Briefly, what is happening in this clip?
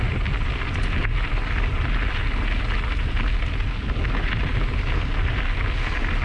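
Bicycle tyres rolling over a crushed-gravel trail with a steady fine crackling crunch, under a constant low rumble of wind on the microphone of the moving bike.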